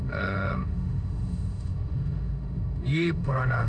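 Steady low rumble of a car moving slowly, heard from inside the cabin. A short drawn-out voice call comes about half a second in, and another voice calls out near the end.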